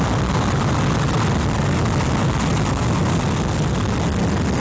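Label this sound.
aircraft engine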